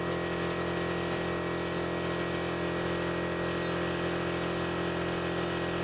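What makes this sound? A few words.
machine hum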